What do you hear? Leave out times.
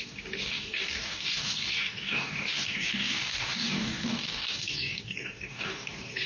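Jet of water from a hose spraying onto a brass elephant figurine and splashing onto the wet floor, a continuous hiss and splatter that swells and drops in loudness as the stream moves over the metal.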